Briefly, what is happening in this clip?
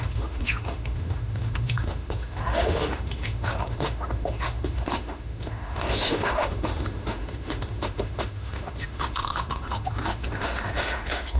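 Close-miked eating of spicy noodle soup with bok choy: wet chewing and crunching, with several short, louder slurps of noodles.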